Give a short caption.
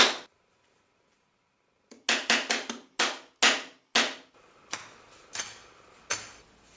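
A steel butcher's cleaver chopping through pumpkin and cabbage down onto a wooden cutting board: sharp chops, some single and some in quick runs of several strokes, a few with a brief ring from the blade.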